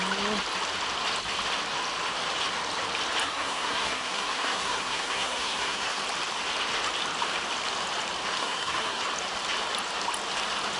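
Rainwater flooding across a road, rushing steadily over the surface.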